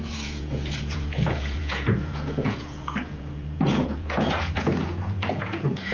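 Irregular footsteps and rustling as a person walks up across a small room, with scattered light knocks, over a steady low electrical hum.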